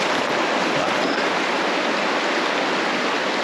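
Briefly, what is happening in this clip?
Fast-flowing water of the River Findhorn running over a rocky riffle: a steady, even rush of water.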